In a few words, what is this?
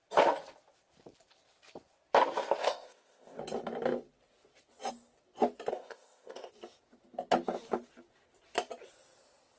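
angle grinder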